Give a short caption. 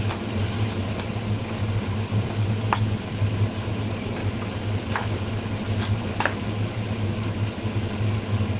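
A serrated knife cutting Brussels sprouts in half on a plastic cutting board, a dozen or so short, irregularly spaced clicks as the blade goes through and meets the board, over a steady fan-like hum.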